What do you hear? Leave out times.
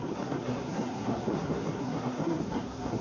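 A steam-hauled train running at speed, heard from an open carriage window: steady locomotive exhaust and hiss mixed with the clatter of wheels over the rails.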